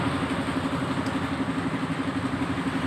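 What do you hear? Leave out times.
Motor vehicles passing, swelling and fading several times.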